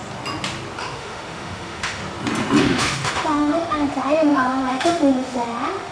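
Chopsticks and a spoon clicking against bowls and a metal serving pan while eating. The clicks come singly at first, then in a quick cluster about two and a half seconds in, followed by a person's voice for a couple of seconds.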